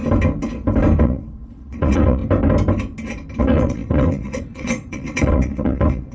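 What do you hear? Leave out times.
Hand ratchet wrench clicking in quick runs of strokes, with short pauses, as it turns the nuts that hold down a car battery tray.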